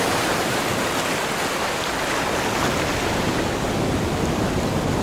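Ocean surf washing over shoreline rocks, a steady rushing with no distinct wave breaks.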